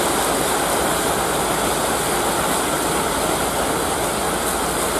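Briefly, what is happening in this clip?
Steady wash of ocean surf breaking on the shore, with wind buffeting the microphone.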